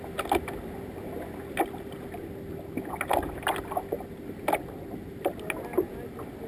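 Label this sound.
kayak paddle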